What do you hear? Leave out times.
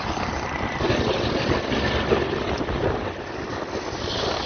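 A motorcycle running steadily on the road, its engine drone mixed with wind and road noise, with other motorcycles and tricycles in traffic nearby.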